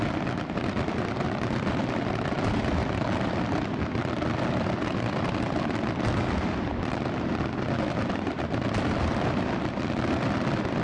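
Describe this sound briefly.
Daytime aerial fireworks: a dense, unbroken barrage of shell bursts and rapid bangs running together.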